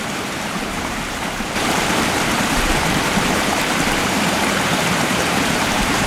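Water running in a small stream, a steady rushing that gets louder about two seconds in.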